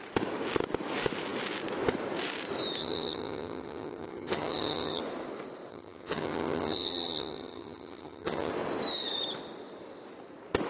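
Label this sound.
fireworks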